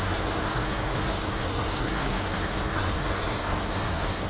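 Steady noise of strong wind and heavy breaking surf driven by a hurricane's outer band, with wind rumbling on the microphone.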